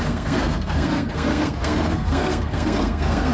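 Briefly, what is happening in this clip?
Wooden venetian blinds being raised by pulling the lift cord.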